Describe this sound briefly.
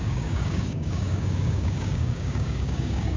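Compressed-air paint spray gun hissing steadily as paint is sprayed onto a steel tank, over a steady low rumble.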